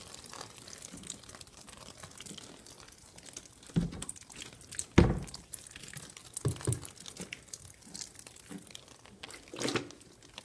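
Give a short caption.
Water being poured in irregular splashes onto shredded cardboard bedding in a plastic worm bin, with wet rustling of the bedding.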